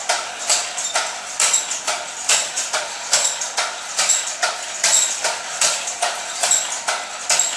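Homemade air-powered RC car's syringe-piston engine with slider valves running on compressed air, giving a regular clacking pulse of about two or three beats a second.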